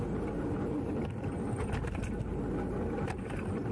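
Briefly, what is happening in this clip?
Wind buffeting the microphone of a bike-mounted action camera while bicycle tyres roll over a rough gravel and dirt track, with frequent small clicks and rattles from the bike over the stones.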